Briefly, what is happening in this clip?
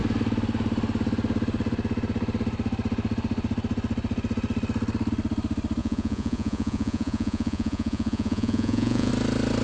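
ATV engine running under way, its speed rising and falling a few times as the throttle is worked through the trail.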